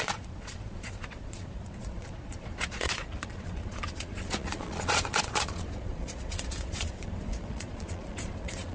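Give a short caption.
Prairie dogs gnawing on puffed rice cakes.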